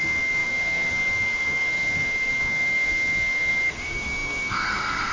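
Dial-up modem handshake on an Apple 300/1200 baud modem: a steady high answer tone for about four seconds, then a slightly higher tone, joined near the end by the hissing data tones of the two modems negotiating a 1200-baud connection.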